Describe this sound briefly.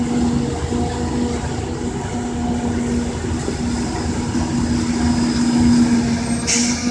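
Claas Jaguar 870 self-propelled forage harvester chopping standing maize, engine and cutterhead running under load with a steady drone and a held whine, with a John Deere tractor and silage trailer running alongside.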